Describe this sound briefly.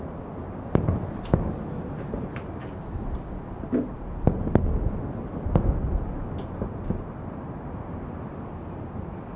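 Aerial firework shells bursting about 2.5 km away, each one a sharp boom over a steady rolling rumble.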